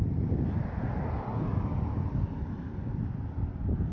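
Wind rumbling on a phone microphone outdoors, with a broad rushing noise that swells and fades over the middle few seconds.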